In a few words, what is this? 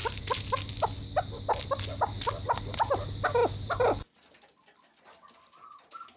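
partridge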